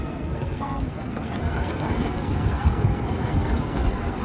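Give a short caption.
Wind buffeting the phone's microphone: a steady low rushing noise.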